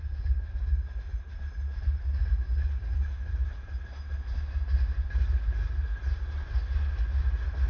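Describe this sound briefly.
Twin-section M62-series diesel locomotive passing at the head of a train.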